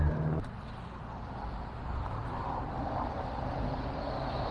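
Steady rush of highway traffic. A low engine hum drops away about half a second in.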